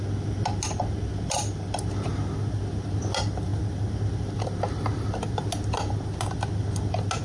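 Screwdriver turning a small screw in the rear panel of a metal-cased desktop DAC: faint, irregular clicks and ticks of metal on metal, spaced unevenly.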